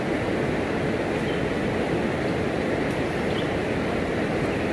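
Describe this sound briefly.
Steady, unbroken rush of flowing forest water, with a few faint short high chirps over it.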